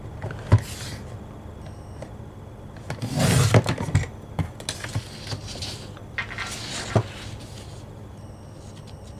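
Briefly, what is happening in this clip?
Sheets of paper being handled, slid and lined up on a paper trimmer, in several bursts of rustling with a few sharp taps.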